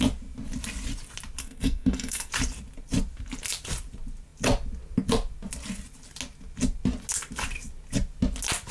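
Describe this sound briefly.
Thick slime being squeezed, folded and stretched by hand, giving many sticky clicks and pops.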